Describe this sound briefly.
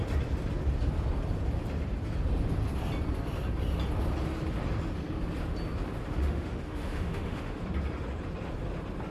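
Freight train of tank cars and autorack cars rolling past close by: a steady rumble with steel wheels clicking over the rail joints.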